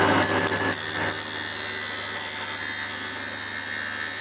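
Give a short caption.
Fine-bladed hand saw, like a jeweller's saw, cutting a small metal tube clamped in a vise, in quick uneven rasping strokes.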